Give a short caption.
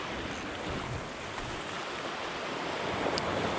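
Sea waves surging and washing over shoreline rocks, a steady rushing wash that swells and eases, with wind buffeting the microphone.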